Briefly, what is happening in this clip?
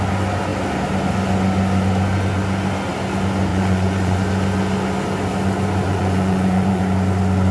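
Kubota combine harvester's diesel engine running steadily under load, a constant low hum over the noise of its cutting header and threshing machinery. It is cutting slowly with the header lowered to pick up lodged rice.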